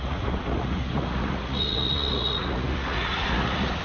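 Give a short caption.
Heavy road traffic with lorries going by, a loud, steady rumble.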